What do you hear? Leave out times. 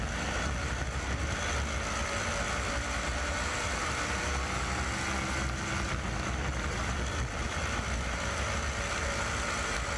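360 sprint car's V8 engine running flat out around a dirt oval, heard from a camera mounted on the car. The engine note rises and falls as it goes through the turns and down the straights.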